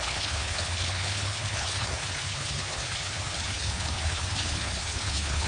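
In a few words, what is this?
stream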